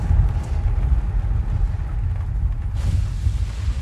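Loud, continuous deep rumble with a hiss over it that grows louder about three seconds in, a rumbling, storm-like soundtrack effect.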